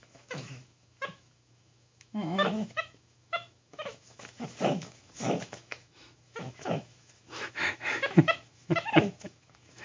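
Capuchin monkey giving a string of short, pitched calls, mixed with the crinkle and rustle of catalog pages being handled.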